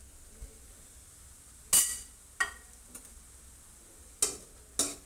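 A perforated metal spoon stirring semolina in an oiled metal kadhai, roasting it: sharp scrapes and clinks of metal on metal, the loudest about one and a half seconds in and a quick run of them near the end, over a faint steady hiss.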